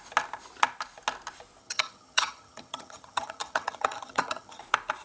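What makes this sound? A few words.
plastic handling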